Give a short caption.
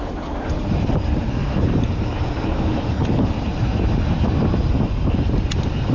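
Mountain bike riding a dirt trail: steady rumble of tyres and wind rush on the GoPro's microphone, with scattered clicks and knocks from the bike rattling over rough ground.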